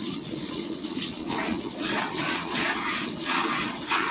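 Chicken legs deep-frying in hot oil, a steady sizzle with irregular crackles.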